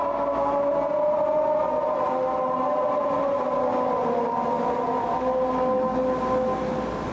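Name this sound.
chanting voice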